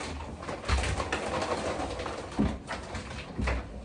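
Paper and plastic shopping bags rustling as they are carried into a small room, with a sharp knock about two and a half seconds in and a softer one near the end, as of the bags or a hand bumping the door.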